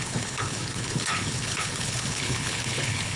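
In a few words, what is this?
camp stove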